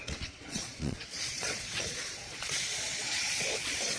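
Bathua greens sizzling as they fry in a metal karahi over a wood-fired clay stove, with the metal spatula knocking and scraping against the pan. The sizzling builds during the first few seconds, then holds steady; there is a short low sound about a second in.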